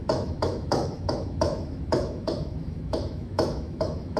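A stylus or pen tip tapping and scraping on the glass of an interactive touchscreen display while handwriting, giving light ticks about four a second over a low room hum.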